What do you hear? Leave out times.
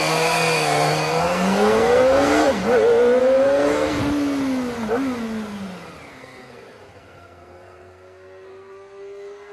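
Kawasaki Ninja ZX-25R's 250 cc inline-four engine being revved.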